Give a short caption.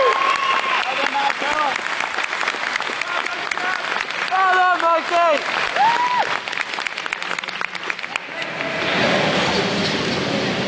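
Audience clapping and cheering, with shouted calls rising over the claps.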